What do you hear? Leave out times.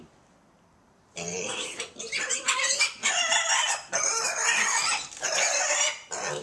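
Pet piglets squealing loudly in high-pitched cries.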